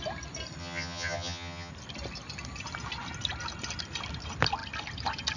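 Water from a plastic bottle dripping and trickling, with scattered small sharp taps and clicks.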